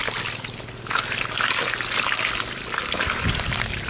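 Wet mud squelching and muddy water trickling and dripping as hands dig and scoop through a mud hole, a scatter of short, irregular squishes.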